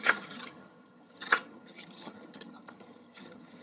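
Light rustling of paper as a thin paper envelope and die-cut paper tags are handled: two short rustles, about a quarter second and one and a half seconds in, then faint ticks of paper moving.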